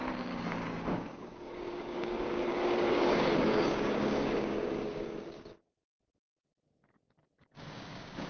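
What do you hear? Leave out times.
Small BMC saloon car engines revving hard over rough dirt ground, the engine note climbing and falling as the drivers work through the switchback.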